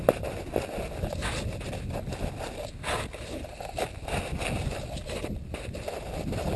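Snow crunching and scraping as it is scooped with a plastic spoon and gloved hands and packed into a Jetboil cooking cup, a run of short irregular crunches. A low rumble of wind on the microphone runs underneath.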